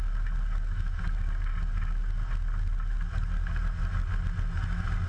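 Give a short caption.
Rotax 912 flat-four engine and propeller of an Ikarus C42 ultralight running at low taxi power, a loud steady drone.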